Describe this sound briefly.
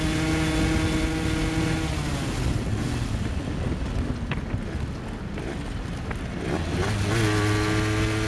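Derbi Fenix's two-stroke engine with an unported 80cc Metrakit cylinder kit, running hard near top speed at a steady pitch.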